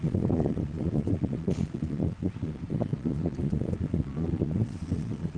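Wind buffeting the microphone: a loud, gusty low rumble that comes and goes in rapid flutters.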